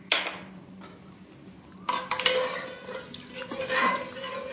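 A ladle stirring salted water in a pressure cooker pot, scraping and clinking against the pot's side, after a single sharp knock about a third of a second in.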